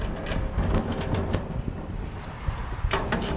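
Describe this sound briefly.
A padlock and metal hasp on a corrugated metal roll-up storage door being worked to lock it: scattered metallic clicks, knocks and rattles over a steady low rumble.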